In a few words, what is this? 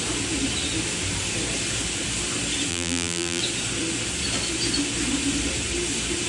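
room noise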